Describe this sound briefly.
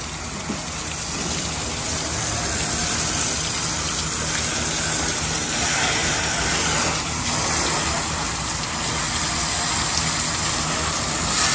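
A motor running steadily with a low hum and a rushing noise over it, growing gradually louder.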